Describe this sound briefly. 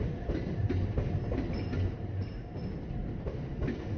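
JR West 227-series electric trains running past close by, wheels clacking steadily over the rail joints.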